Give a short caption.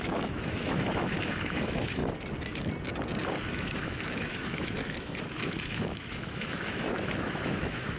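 Wind buffeting the camera microphone of a mountain bike riding fast along a dirt trail, a continuous rough rush with many small clicks and rattles from the tyres and bike over the gravel.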